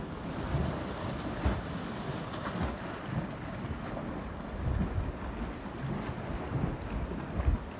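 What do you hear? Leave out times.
Wind buffeting the microphone in irregular low gusts over a steady wash of small waves on the shore.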